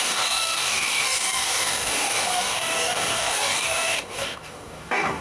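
HYTORC Lithium Series II battery torque wrench running steadily as it tightens a 1-1/4 inch fine-thread nut to 1,250 ft-lbs, its motor pitch slowly falling as the load builds, then stopping about four seconds in. A short noise follows near the end.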